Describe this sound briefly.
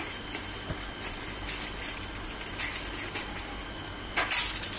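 A metal knife clicking and scraping against aluminium foil.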